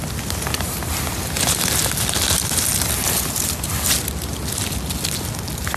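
A hand rustling and crinkling through moss and dry fallen leaves while picking yellowfoot mushrooms, in faint scattered bursts that are busiest about one and a half to two and a half seconds in.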